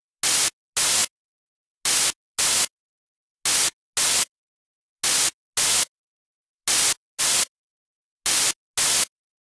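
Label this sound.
static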